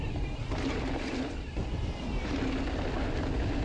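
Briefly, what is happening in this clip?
Wind rushing over an action camera's microphone, with rumble from a mountain bike rolling fast over dirt jumps. The noise is loud and steady.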